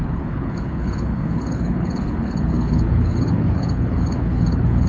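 Crickets chirping in a fast, even rhythm, starting about half a second in, over a steady low background rumble.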